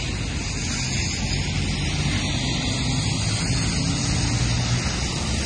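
Road traffic on a wet street: a steady hiss of tyres with a low engine hum, swelling a little towards the middle.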